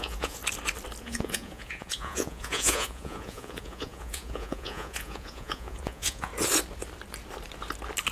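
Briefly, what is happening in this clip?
Close-miked eating: steady chewing and mouth noises as egg masala curry and rice are eaten by hand, broken by several loud crunching bites into crisp papad.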